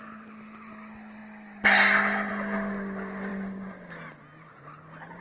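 1994 Toyota Corolla's engine held at high revs while it spins its wheels, with a loud tyre squeal breaking out suddenly about one and a half seconds in and fading out. Near the end the revs drop briefly, then rise again.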